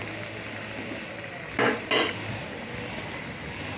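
Fish pieces frying gently in oil in a nonstick pan with a faint steady sizzle as a spatula stirs them. About two seconds in come two sharp taps of the spatula against the pan, a fraction of a second apart.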